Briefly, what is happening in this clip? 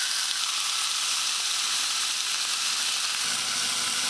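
A few short taps as a rice paddle pats steamed rice onto a wooden tray.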